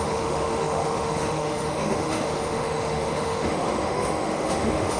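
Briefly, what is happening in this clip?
Automatic water bottle filling and capping machine running: a steady motor hum and whine with the conveyor moving small plastic bottles through the capping head.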